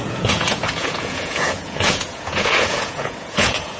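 Hands rummaging through a bag and its contents: rustling with a few soft knocks, the sharpest near the end.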